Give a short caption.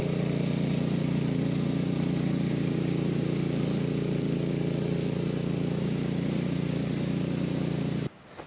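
Yardmax rear-tine tiller's gas engine running steadily under load as its tines and a hiller-furrower attachment dig a trench. The sound slowly fades as the tiller moves away.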